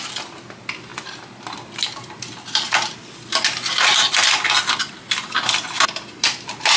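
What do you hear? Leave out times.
Hard plastic body of a 1/24-scale RC crawler being fitted onto its chassis by hand.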